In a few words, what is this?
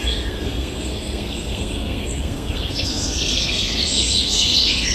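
birds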